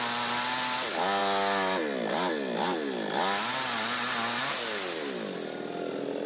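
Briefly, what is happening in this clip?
Two-stroke chainsaw at full throttle cutting through a log, its engine note sagging and recovering under the load of the cut.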